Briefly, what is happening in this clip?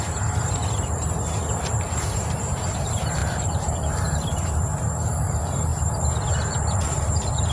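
Insects chirring in one steady, high-pitched drone, over a low rumble and the soft footsteps of someone walking on a dirt track.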